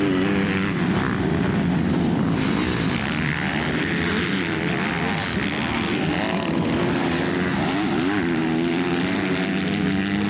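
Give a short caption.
Several motocross dirt bikes racing, their engines revving up and down and overlapping as they go through turns and jumps.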